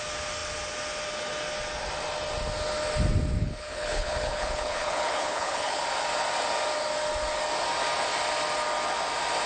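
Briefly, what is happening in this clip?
Parlux 3500 hair dryer running steadily: a rush of blowing air with a steady motor whine.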